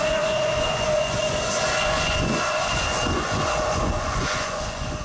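Jet airliner engines passing close by: a loud, steady rush of engine noise with two steady whines, one low and one high, fading away about five seconds in.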